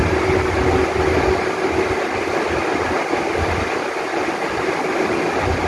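Steady mechanical hum with a faint constant tone, over a low rumble that weakens for a few seconds in the middle.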